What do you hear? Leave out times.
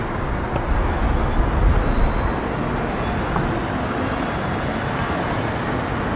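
City street traffic noise: a steady hum of road traffic.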